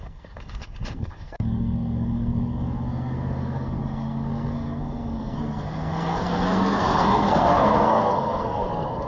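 A vehicle engine running steadily, starting abruptly about one and a half seconds in. About five and a half seconds in its pitch rises as it speeds up, with a rush of noise that swells and then fades, like a vehicle going past.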